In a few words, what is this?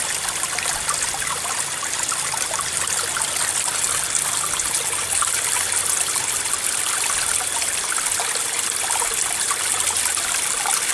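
ambient noise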